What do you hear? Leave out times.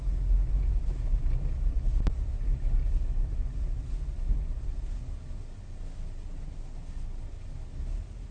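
Dashcam recording of a car driving on snowy roads.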